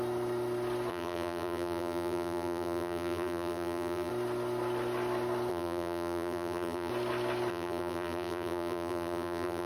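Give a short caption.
Wood lathe running steadily with a pen blank spinning on the mandrel: a constant motor hum with several steady tones over a faint hiss.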